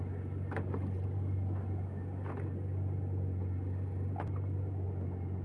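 Fishing boat's outboard engine running with a steady low drone, with a few brief knocks over it.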